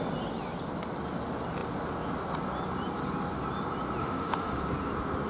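Eicher truck's diesel engine running as the truck approaches slowly, a low rumble that grows a little in the second half. Birds chirp in the background.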